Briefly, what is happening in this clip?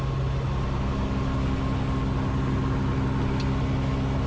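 Kenworth T800's Caterpillar C15 diesel engine pulling through the gears, heard from inside the cab.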